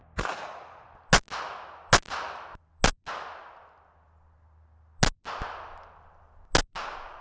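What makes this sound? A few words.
gunshot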